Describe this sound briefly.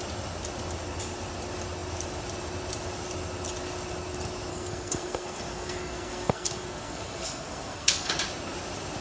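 Steady mechanical hum of a motorcycle workshop, with a few sharp metallic clinks of tools on the bike's parts.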